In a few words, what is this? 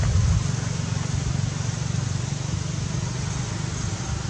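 background noise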